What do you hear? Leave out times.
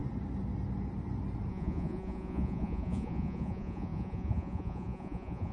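Electric commuter train running along the track, heard from inside the carriage: a steady low rumble of wheels and car body, with no change in pace.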